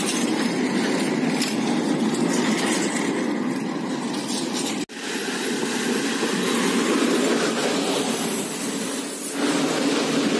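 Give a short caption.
Freight train of flat wagons rolling past at close range: a steady rumble with the clatter and clicks of wheels over the rails.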